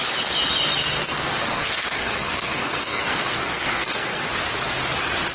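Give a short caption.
Forest ambience: many short bird chirps and calls scattered throughout, over a steady faint hiss.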